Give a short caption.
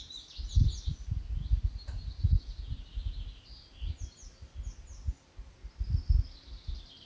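Wild garden birds singing and chirping: a steady overlapping mix of short, high warbling phrases from several small birds.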